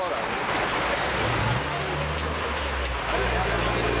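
A motor vehicle's engine running close by, its low steady hum coming in about one and a half seconds in, over the chatter of a crowd.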